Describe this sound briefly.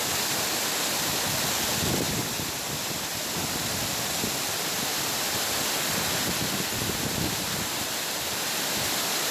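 Tall waterfall pouring onto rocks: a loud, steady rush of falling water.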